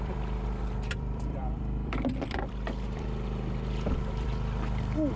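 A small engine running steadily with a constant hum, with a cluster of sharp knocks and rattles about two seconds in.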